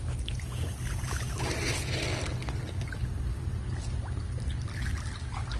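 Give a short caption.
Fish feeding at the surface of muddy water: many small, irregular splashes.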